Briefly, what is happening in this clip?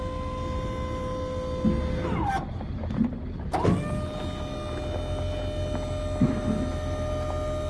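Electric-hydraulic trailer tongue jack's pump motor running with a steady whine as it lifts the dump trailer's coupler off the hitch ball.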